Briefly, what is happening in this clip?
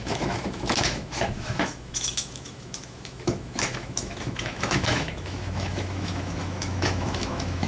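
Thin laser-cut wooden slats of flexible Dukta modules clattering and clicking against each other and the wooden tabletop as they are flexed, handled and fitted together, in irregular bursts of small knocks and rattles.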